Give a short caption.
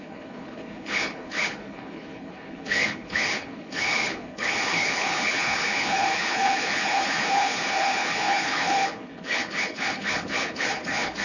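Einhell BT-GW 150 MIG welder's wire feed motor whirring in short bursts as the torch trigger is pressed to feed new wire through.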